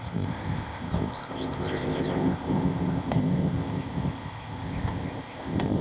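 Wind buffeting the microphone in open fields, an uneven low rumble, with a few faint high bird chirps about half a second in and again near the end, and one sharp click a little past the middle.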